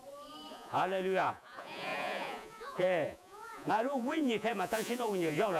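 A young child's voice calling out loudly and repeatedly, in high cries that rise and fall in pitch, sounding like 'apa, papa'. The cries grow into an almost continuous run over the last two seconds.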